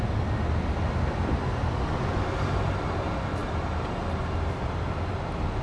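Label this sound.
traffic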